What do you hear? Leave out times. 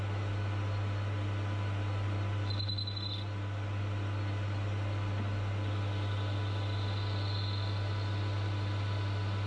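AL960B hobby metal lathe running steadily, its motor and drive humming with several steady tones as it turns an aluminium flywheel blank under the cutting tool.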